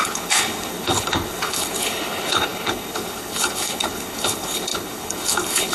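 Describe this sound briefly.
A screwdriver tightening a hose clamp on a black hose at the garbage disposal: small irregular clicks and ticks of metal on metal, with a few sharper ones.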